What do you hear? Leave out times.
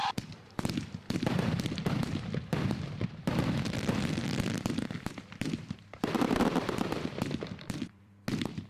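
Daytime colored-smoke fireworks batteries firing in rapid succession: dense, continuous crackling of many shots.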